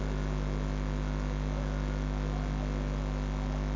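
Steady electrical mains hum from a microphone and public-address system: a constant low buzz with no other sound.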